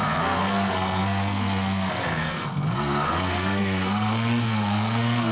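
Trials motorcycle engine revving up and down as it is ridden through a muddy section, the pitch rising and falling, with a brief dip about two and a half seconds in.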